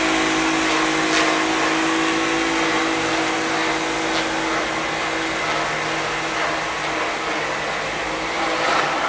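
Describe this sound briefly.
A motor engine running steadily.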